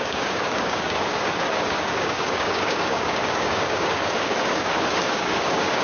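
Steady rain falling on a wet street and paving, with scattered light ticks of drops.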